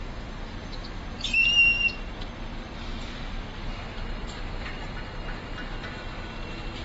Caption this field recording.
Traffic sound, Outside the bus station, Helicopter sound, Construction sound, The sound of the train station